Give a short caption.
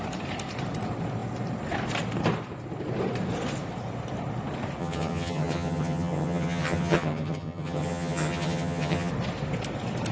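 KSWL1120 roll laminating machine running steadily as film is pressed onto board.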